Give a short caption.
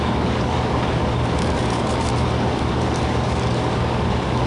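A steady low background hum, with a few faint short rustles and ticks as headliner fabric is pulled and smoothed around a sunroof opening.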